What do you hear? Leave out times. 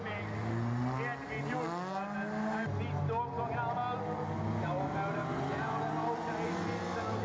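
Several folkrace cars racing on a dirt track, their engines revving up and falling back over and over, the pitches of different cars overlapping.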